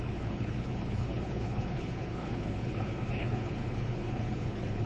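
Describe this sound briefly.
Steady low hum and rumble inside an MTR Island Line M-Train car, from the train's traction motors and running gear.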